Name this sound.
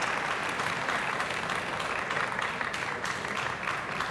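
applause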